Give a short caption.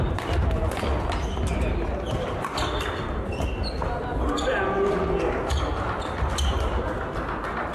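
Badminton play in a large sports hall: repeated sharp racket strikes on shuttlecocks and thuds of footwork on the court floor, from this and neighbouring courts, over a background of indistinct voices.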